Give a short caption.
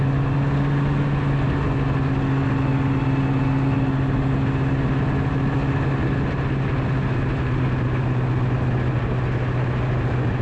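Yamaha Venture snowmobile engine running at a steady speed while riding.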